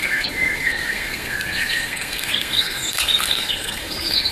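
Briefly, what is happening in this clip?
Several songbirds singing in overlapping, chirping phrases: a pre-dawn chorus in spring forest.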